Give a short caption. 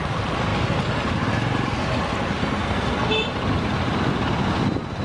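Steady road traffic and vehicle noise.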